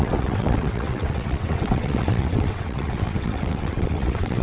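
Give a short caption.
Gusty wind at the leading edge of a thunderstorm's shelf cloud, the outflow gust front, buffeting the microphone: a low rushing noise that swells and eases unevenly.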